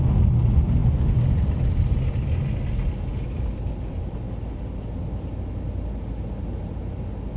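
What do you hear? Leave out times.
Car driving on a city road.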